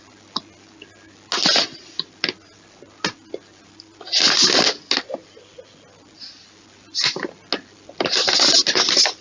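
A printed paper sheet rustling and crinkling as it is handled and bent, in about five short bursts, the longest lasting about a second, with a few light ticks between them.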